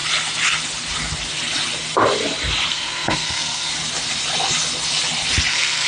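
Low sizzling of banana heart and ground pork cooking in a pan, with two sharp knocks, the louder about two seconds in and another about a second later.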